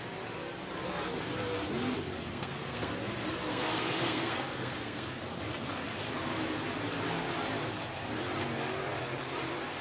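Dirt track race car engines running and revving as the cars circle a clay oval. The engine note rises and falls with the throttle over a steady, loud noise.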